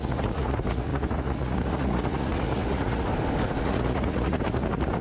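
Wind buffeting the microphone on an inflatable motorboat running fast through choppy water, with water rushing and spraying past the hull. The noise is loud and steady and heaviest in the low end, broken by constant gusty crackles.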